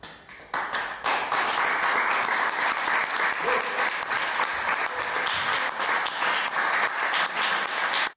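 Audience applauding, building up about half a second in, then cut off suddenly near the end.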